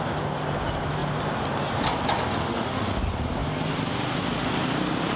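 Steady rumble of road traffic from a nearby city street, with a faint hum that shifts in pitch about halfway through, like a passing vehicle.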